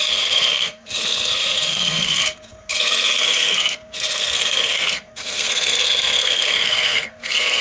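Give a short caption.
A turning tool cutting a spinning wood spindle on a lathe, peeling off thick shavings.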